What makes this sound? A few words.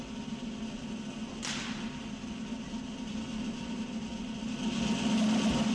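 wheel of death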